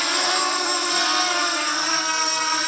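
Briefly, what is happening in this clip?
Flying 3D X6 quadcopter's motors and 5040 propellers running in a hover, giving a steady whine of several tones whose pitch wavers slightly. The motors are correcting for turbulence in the room.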